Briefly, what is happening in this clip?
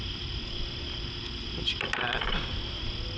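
Steady high chirring of insects.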